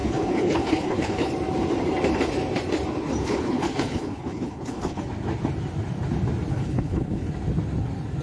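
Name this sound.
train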